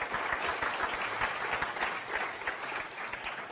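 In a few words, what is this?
audience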